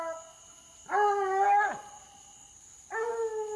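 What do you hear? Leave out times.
Treeing Walker coonhound baying at a treed raccoon. A few short barks.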